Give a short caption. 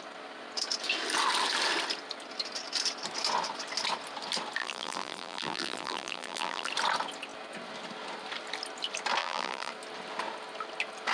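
Shelled green peas being washed by hand in a stainless steel bowl of water.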